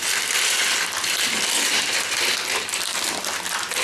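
A plastic ziplock bag crinkling and crushed ice crunching and shifting as the bag is dug out of a salted ice bath, an irregular rustle with a louder crunch about halfway.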